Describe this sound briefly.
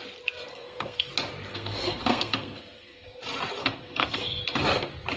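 A spatula scraping and knocking against a non-stick pan as cooked fried rice is stirred and tossed: irregular scrapes and taps.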